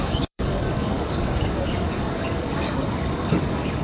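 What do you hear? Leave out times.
Outdoor field ambience: scattered short, high bird chirps over a steady hiss.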